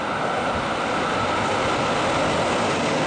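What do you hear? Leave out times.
Trains at a station.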